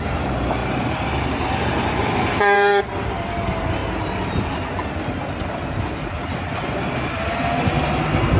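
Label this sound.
truck horn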